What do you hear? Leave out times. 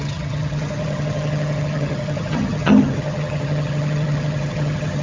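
The Thwaites Alldig backhoe loader's diesel engine starts and settles into a steady run. Its pitch sags and comes back up a few times as the hydraulics take load to lower the stabiliser legs and swing the rear digging arm.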